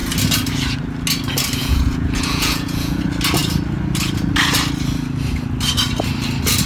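Footsteps and light scuffs and knocks from gathering tennis balls on a hard court, coming irregularly over a steady low background.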